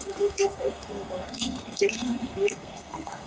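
Wet squishing of fingers kneading rice together with mutton curry gravy, with scattered sharp sticky clicks and some chewing.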